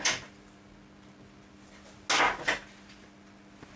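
Hand tools knocked and set down on a wooden workbench: a brief knock just after the start, then a louder clattering knock about two seconds in, with a smaller one just after it.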